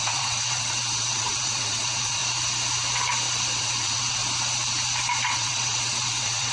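Steady hiss with a low hum, and a few faint clicks of plastic blocks being handled at a shape-sorter toy.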